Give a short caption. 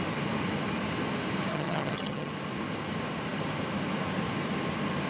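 Steady rushing ambient noise on an airliner flight deck.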